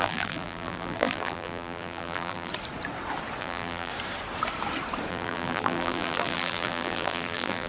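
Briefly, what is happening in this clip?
Wooden paddle dipping and splashing in shallow water among lily pads and reeds, with irregular knocks and rustles as the small boat pushes through the vegetation.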